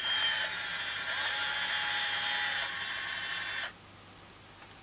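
YSL Rouge Sur Mesure custom lipstick machine running, a steady high mechanical whine that changes a few times as it dispenses the custom-mixed shade into its compact, then cuts off suddenly about four seconds in.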